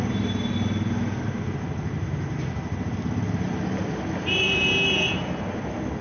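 Street traffic with a vehicle engine running steadily, and one short vehicle horn toot about four and a half seconds in.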